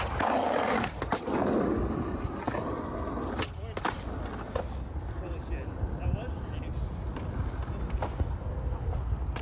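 Skateboard wheels rolling on concrete, with a loud clack of the board about a second in; the rolling fades away, then two sharp clacks of the board come close together about four seconds in.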